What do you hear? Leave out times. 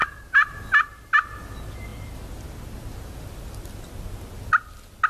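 Hand-held turkey call worked in strings of short, sharp turkey calls.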